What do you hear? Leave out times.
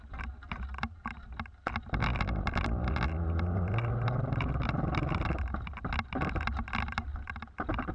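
Camera on a basket-float fishing rig.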